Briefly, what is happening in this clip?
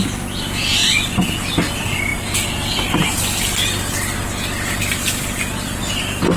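Small birds chirping, with several short dull knocks as fallen mangoes are dropped into a plastic bucket.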